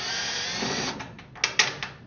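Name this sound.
drill driver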